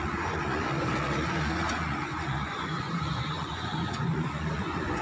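Steady low rumble of a motor vehicle running nearby, with a couple of faint light ticks from metal parts being handled.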